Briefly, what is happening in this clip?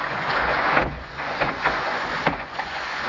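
Water rushing and splashing against the hull of a Contender sailing dinghy under way, with wind buffeting the microphone.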